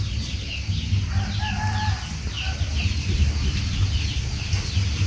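Chickens in the background: rapid high chirps, several a second, with a short held call about a second in, over a steady low rumble.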